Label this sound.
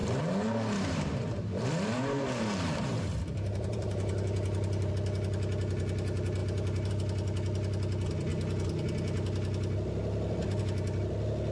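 car engine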